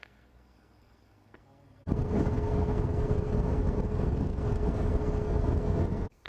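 Bass boat running at speed: a loud rush of outboard motor, water and wind noise with a steady whine, cutting in suddenly about one and a half seconds in and stopping abruptly about a second before the end.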